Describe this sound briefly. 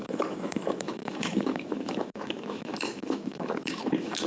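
Chewing and mouth sounds of a person eating roti and chicken curry by hand: irregular smacks and clicks.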